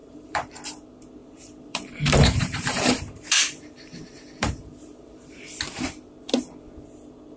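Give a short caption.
Irregular knocks, clicks and rustles of things being handled and set down on a wooden table.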